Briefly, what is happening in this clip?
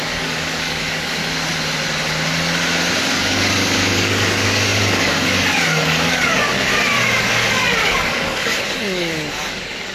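Truck engine running hard under load, with people's voices.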